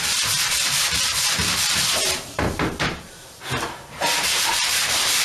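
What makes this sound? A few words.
sanding pad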